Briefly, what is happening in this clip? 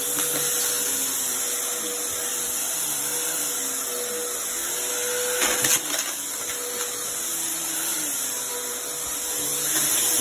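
Upright bagless vacuum cleaner running on carpet: a steady motor whine with a lower hum that wavers in pitch as it is pushed back and forth. Now and then there are sharp clicks and rattles as scattered rice and small bits are picked up.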